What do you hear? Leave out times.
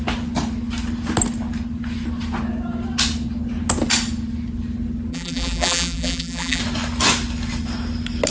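Small balls dropping and landing with sharp clicks and clinks in irregular bursts, over a steady low hum.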